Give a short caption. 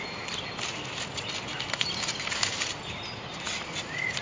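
Woodland birdsong.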